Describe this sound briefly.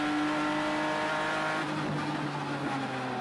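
BMW E36 M3 race car's straight-six engine, heard from inside the cabin, pulling hard with its pitch climbing through the gears.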